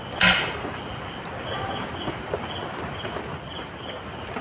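A hand hoe chops once into loose soil about half a second in, a single sharp thud. A steady high insect drone runs under it.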